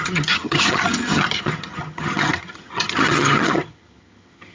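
Clear plastic cosmetic organizers and the makeup brushes in them being set down and shifted on a tabletop: a run of small clicks and rattles, loudest a little over three seconds in, stopping about four seconds in.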